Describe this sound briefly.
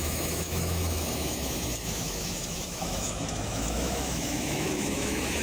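Heavy truck engines running at low speed close by, a steady low hum under an even hiss.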